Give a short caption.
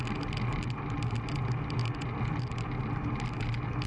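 Steady wind rush and tyre hum from a bicycle riding on asphalt, picked up by a camera mounted on the bike, with scattered light ticks and knocks from the road surface.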